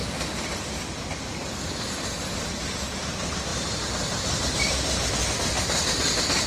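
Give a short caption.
Freight train of covered hopper cars rolling past.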